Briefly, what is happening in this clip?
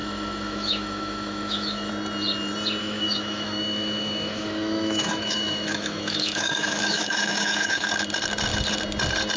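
Radio-controlled Hitachi 870 model excavator running, its hydraulics humming steadily as the boom and bucket move.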